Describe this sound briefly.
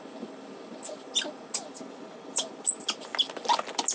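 A baby crawling on a laminate wood floor.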